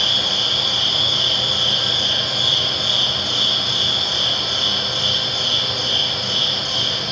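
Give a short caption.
The high, pulsing chirr of an audiovisual performance's soundscape, like crickets.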